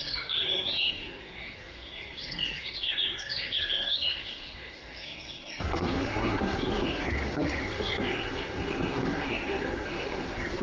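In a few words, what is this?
spoon stirring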